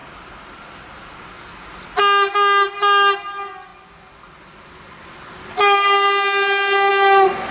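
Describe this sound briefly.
Freight train locomotive sounding its horn as it approaches.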